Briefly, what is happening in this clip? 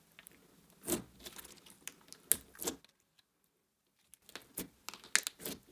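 Clear putty-textured slime being stretched, squeezed and pressed by hand, giving irregular sticky clicks and crackles.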